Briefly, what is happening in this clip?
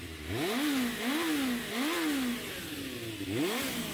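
Suzuki Bandit 250's four-cylinder engine idling.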